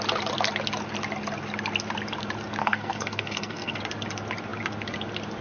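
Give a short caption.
Rubber-band-driven paddles of two 3D-printed PLA toy boats churning and slapping the water as they unwind.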